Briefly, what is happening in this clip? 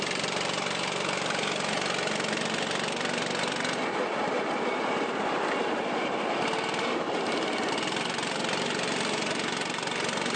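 Go-kart engines running at racing speed: a loud, steady engine drone.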